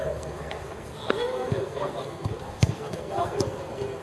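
Footballs being kicked during passing practice: several sharp thuds, the loudest about three seconds in, over players shouting and calling to each other.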